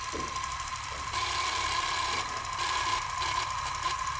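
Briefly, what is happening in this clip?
Old cine film projector running: a steady mechanical whir with a fast fine clatter and a thin steady whine over it, starting abruptly.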